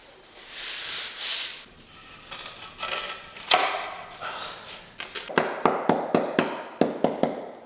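Mallet tapping a ceramic floor tile down into place: a sharp knock about three and a half seconds in, then a quick run of ringing taps, about three or four a second, near the end, after some scraping and shuffling as the tile is positioned.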